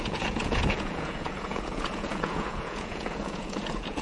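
Mountain bike rolling down a rocky trail: tyres crunching and rumbling over stone and gravel while the bike rattles with many small knocks, with a louder knock about a second in.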